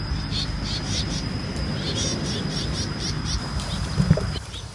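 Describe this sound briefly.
Outdoor ambience.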